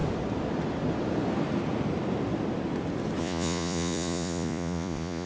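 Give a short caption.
Wind buffeting the microphone: a steady rushing rumble that rises and falls in level.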